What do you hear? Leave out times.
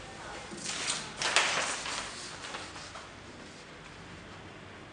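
Handling noises: sneaker soles scuffing on a stone floor and a sheet of paper rustling as it is moved about.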